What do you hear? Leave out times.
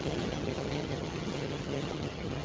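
New York City subway train running past on bridge tracks: a steady rumble.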